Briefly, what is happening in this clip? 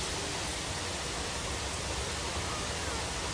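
Steady outdoor hiss of wind through tall marsh grass, with a low fluctuating rumble of wind on the microphone.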